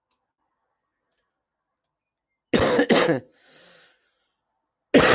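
A person coughing: a loud double cough about two and a half seconds in, a breath drawn in after it, then another cough near the end.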